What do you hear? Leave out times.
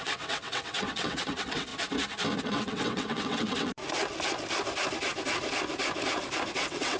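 Peeled onion being grated on a metal box grater standing in a steel bowl: quick, repeated rasping strokes.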